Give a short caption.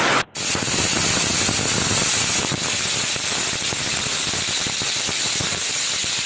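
Chopped red onions sizzling loudly in hot oil in a kadai, a steady frying hiss.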